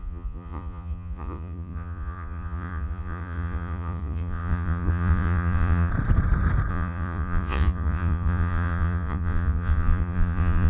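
Wind rumbling on the microphone over sea water washing against shoreline rocks, growing a little louder after about four seconds, with a few sharp clicks and knocks from the camera being handled.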